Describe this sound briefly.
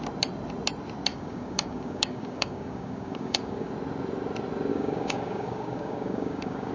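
A small airplane flying overhead at a distance.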